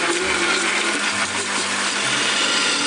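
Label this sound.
blender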